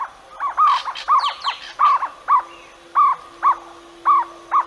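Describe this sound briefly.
Jungle owlet calling.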